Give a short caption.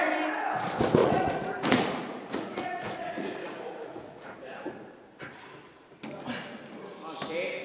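Thuds and bounces of a person jumping on trampolines and landing on padded mats.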